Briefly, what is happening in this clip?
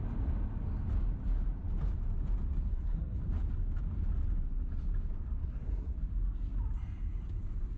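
Pickup truck driving on a rough country road, heard from inside the cab: a steady low rumble of engine and tyres.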